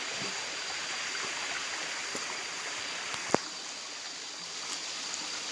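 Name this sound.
ambient noise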